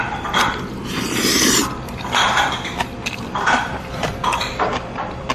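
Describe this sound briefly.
Close-up eating sounds: chewing and mouth noises, with chopsticks and a spoon clicking against bowls and dishes.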